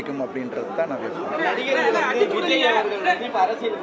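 Speech only: several people talking at once, voices overlapping in a room.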